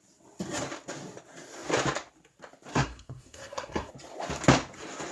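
Cardboard shipping box rustling and scraping as its flaps are handled and the box is turned over to slide out a plastic drawer case, with two sharp knocks about three and four and a half seconds in.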